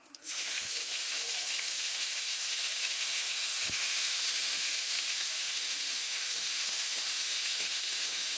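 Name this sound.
frying meat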